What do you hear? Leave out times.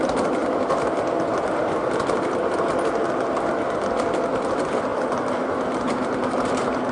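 O gauge model boxcars rolling on three-rail track: a steady rolling rumble of metal wheels with light, frequent clicking as they pass over the rails.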